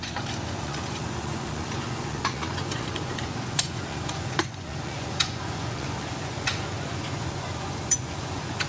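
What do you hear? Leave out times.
An engine running steadily with a low drone, with scattered knocks and clanks as a log is rolled and set on a sawmill carriage with a cant hook.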